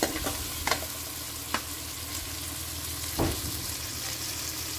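Chopped onions sizzling steadily in hot mustard oil in a kadhai as the tadka base is fried, with a spatula knocking against the pan a few times while stirring.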